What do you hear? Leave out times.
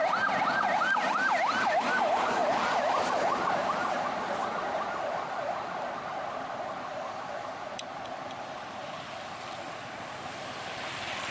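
A wavering, siren-like tone from a passing vehicle.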